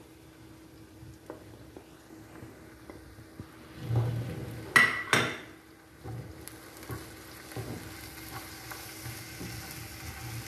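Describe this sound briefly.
Onions frying in oil and ghee in a pan.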